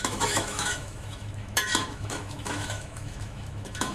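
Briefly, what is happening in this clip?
A steel spoon stirring and scraping chicken and fried potato chunks in a metal cooking pot, in about four short bouts, with a faint sizzle of the simmering curry underneath.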